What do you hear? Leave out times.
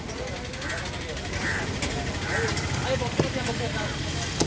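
A heavy cleaver chopping through fish chunks into a wooden block: about four sharp chops, irregularly spaced.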